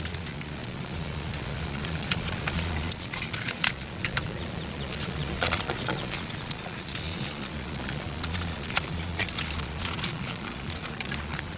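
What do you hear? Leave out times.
Small plastic-wrapped packets crinkling and light metal clicks as the items of a tin survival kit are handled and packed back into the small metal tin, in scattered bunches of taps and rustles.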